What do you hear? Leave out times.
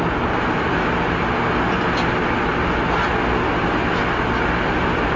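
Steady mechanical hum and hiss of workshop background noise, with four light clicks of metal parts being handled on the car's stripped front end.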